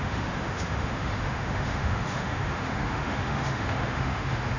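Outdoor background noise: a steady low rumble, with a few short, high bird chirps scattered through.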